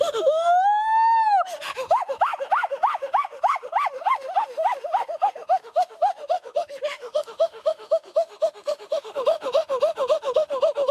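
A person's voice making rapid, repeated high-pitched gasps or pants, about five a second, with a long rising-and-falling "ooh" about a second in and another near the end.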